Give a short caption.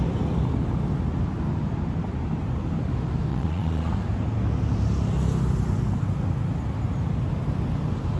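Steady road traffic, a continuous low rumble of passing cars and motorbikes.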